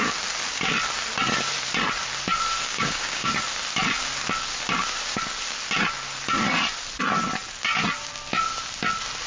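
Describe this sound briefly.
Spice paste sizzling in hot oil in a large iron wok, with a metal spatula scraping and tapping against the wok in quick, irregular strokes.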